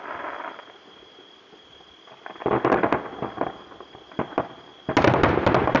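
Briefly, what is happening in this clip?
Aerial fireworks: a few separate shell bursts.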